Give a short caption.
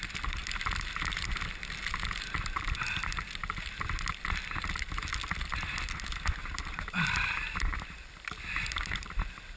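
Bicycle ridden fast over a snowy forest singletrack: continuous tyre and frame rattle full of small clicks, with a few sharp knocks from hard bumps.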